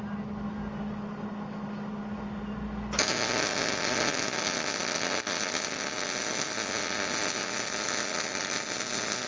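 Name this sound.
welder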